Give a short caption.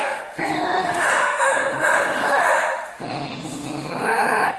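Six-month-old pit bull puppies growling while they tug at a rag toy, in long growls broken by short pauses, with a few sharper barks.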